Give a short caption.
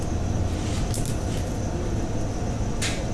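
Soft rustles and light taps of paper and washi tape being handled and pressed down onto a planner page.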